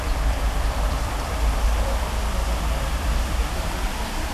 a man repairing a tractor in a barn and listing to a radio. muffled sounds of tools and parts being moved around. wind in trees nearby (roland r-04)